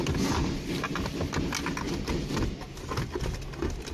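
Plastic dashboard trim of a 2014 Honda Accord being handled and moved during disassembly: a series of sharp, irregular clicks and knocks with light rustling.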